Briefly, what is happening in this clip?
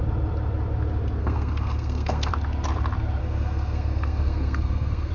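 Claas Arion 650's 6.8-litre six-cylinder diesel engine idling steadily.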